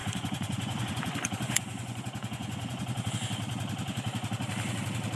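An engine idling steadily with a fast, even pulse, with a single sharp click about two seconds in.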